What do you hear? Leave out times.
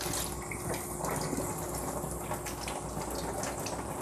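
Water running from a tap into a sink, splashing steadily with small knocks.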